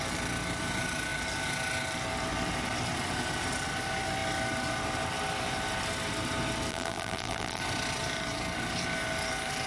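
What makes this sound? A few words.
polishing machine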